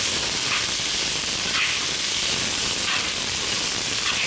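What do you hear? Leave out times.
Bone-in rib-eye sizzling steadily in hot butter and beef fat in a cast iron pan while it is basted.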